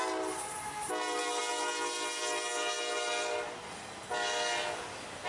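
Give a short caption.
Diesel locomotive air horn sounding the long-long-short-long grade crossing signal.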